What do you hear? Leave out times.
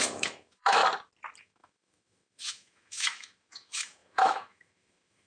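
Fresh bamboo shoot being cut into chunks against a knife blade, with the pieces dropping into a steel bowl.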